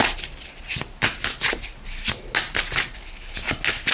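A deck of tarot cards being shuffled by hand: a string of short, soft, irregular card snaps, a few each second.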